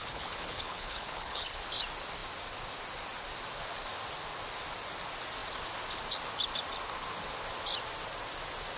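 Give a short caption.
Cricket chorus: a steady, fast-pulsing high trill, with a soft hiss of wind through tall prairie grass underneath. A few faint, brief high notes break in now and then.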